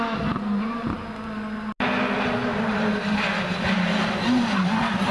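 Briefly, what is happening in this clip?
Rally car engines driven hard on a closed stage, the note climbing and dropping with each gear change.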